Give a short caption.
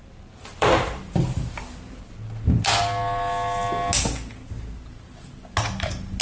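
Ipone IP-1020 corded electric pet clipper: a few sharp clicks and knocks of handling and switching.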